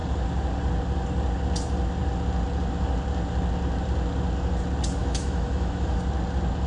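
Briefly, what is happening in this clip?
Diesel-electric freight locomotive idling close by: a steady low engine rumble with two steady whining tones over it, and a few short, sharp clicks scattered through it.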